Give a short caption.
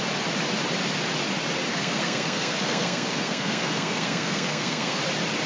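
Steady rush of churning whitewater from the Eisbach river's standing surf wave.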